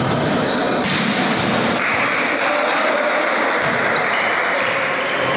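Futsal play on a wooden sports-hall floor: shoes squeaking in short chirps, a ball struck once about a second in, and players' voices, all echoing in the large hall.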